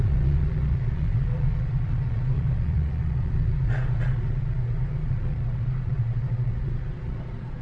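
Honda Civic Si's four-cylinder engine idling steadily, with a couple of light clicks about three and a half seconds in. The sound drops away abruptly near the end, then builds back up.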